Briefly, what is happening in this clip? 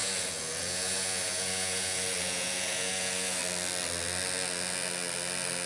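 Pneumatic engraver (Andu air-driven hand engraver) hammering its graver into a Harley-Davidson engine cover, a steady pitched buzz whose pitch wavers a little.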